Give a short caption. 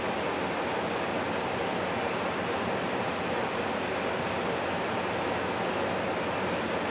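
KiHa 181 series diesel express railcar standing with its engines idling, the roof radiator fan making a loud, steady rushing noise.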